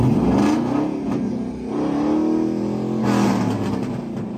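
Pickup truck engine revved twice in place: the pitch climbs over the first second, holds, climbs again about two seconds in, then falls back toward idle.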